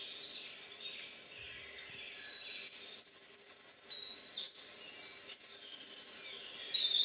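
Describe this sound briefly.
A small red-breasted songbird singing.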